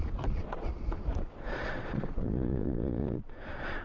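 Wind buffeting the microphone in a low, uneven rumble, with a few light clicks in the first second and a half.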